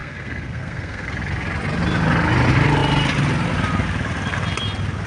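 A motor vehicle's engine passing by on the street, swelling in loudness about one and a half seconds in and then slowly fading.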